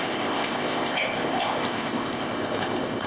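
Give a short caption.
Busy city-square ambience: a steady wash of traffic and pedestrian noise, with a few faint short high chirps and clicks.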